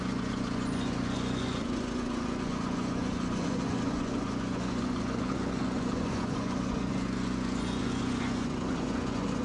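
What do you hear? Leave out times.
Sears Suburban SS12 garden tractor engine running steadily, its pitch shifting slightly now and then.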